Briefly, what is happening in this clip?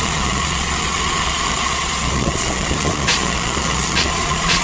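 Diesel engines of a Sumitomo SH210 hydraulic excavator and a wheel loader running steadily as the excavator works its arm.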